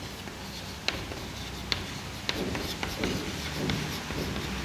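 Chalk writing on a chalkboard: a few sharp taps as the chalk strikes the board, with short scratchy strokes between them.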